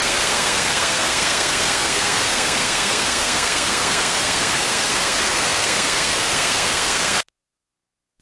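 Steady hiss of static from blank videotape, cutting off suddenly about seven seconds in; after a moment of silence a faint low hum comes up near the end.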